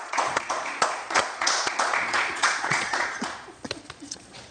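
A small group of people clapping, with quick, overlapping claps that thin out and die away about three and a half seconds in.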